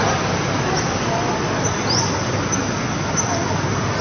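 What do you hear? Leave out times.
Insects keeping up a steady, high-pitched whine.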